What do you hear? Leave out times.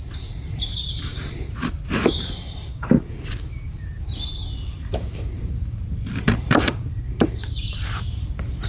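Songbirds chirping and singing, with a handful of sharp knocks at irregular intervals.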